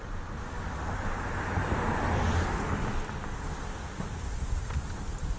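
Longboard wheels rolling fast on an asphalt road during a downhill run, with wind rushing over the GoPro microphone. It is a steady, dense rumble and rush that swells a little about one and a half seconds in.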